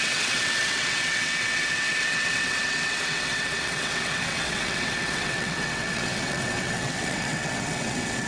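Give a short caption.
Lockheed F-104 Starfighter's J79 turbojet running.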